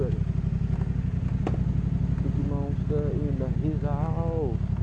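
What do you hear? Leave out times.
Yamaha FZ-07's parallel-twin engine running at low revs as the bike rolls slowly, a steady deep rumble.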